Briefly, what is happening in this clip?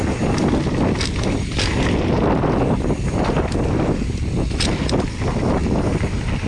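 Wind buffeting an action camera's microphone as a mountain bike rolls fast down a dirt trail, with the tyres' rumble on the dirt and sharp clicks and rattles from the bike over the bumps.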